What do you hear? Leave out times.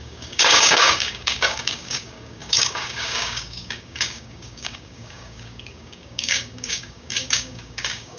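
Irregular clicks, snaps and short scrapes of small plastic and metal spinning-top parts being handled and fitted together, with a few louder snaps: knock-off Beyblade tops being assembled.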